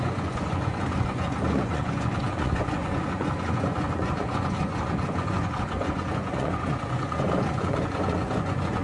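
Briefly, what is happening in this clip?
Small boat's outboard motor running steadily at idle-like low speed.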